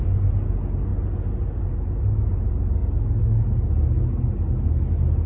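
Steady low rumble with a faint even hum, unchanging throughout, with no knocks or clanks from the barbell.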